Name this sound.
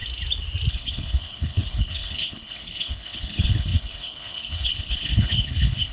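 insects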